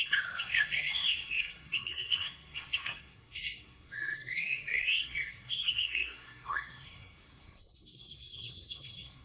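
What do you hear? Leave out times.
Several songbirds chirping and whistling in quick overlapping phrases, with a couple of longer buzzy trills, over a steady high-pitched hum.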